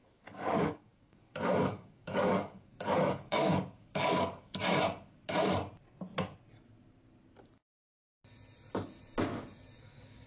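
A hand file rasping across a brass jewellery piece braced on a wooden bench pin, about nine strokes in a row. After a short break comes a faint steady hum and high whine from a jeweller's micromotor control unit, with a few sharp clicks as its switches are pressed.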